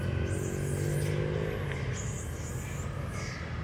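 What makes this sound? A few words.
vehicle engine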